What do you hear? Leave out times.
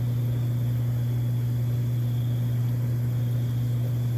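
A steady low hum with a constant hiss above it.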